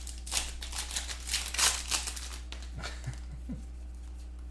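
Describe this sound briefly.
Foil card-pack wrapper crinkling and trading cards sliding against each other as a stack of Contenders football cards is flipped through by hand, in two bouts of quick rustling with a lull between. A steady low electrical hum runs underneath.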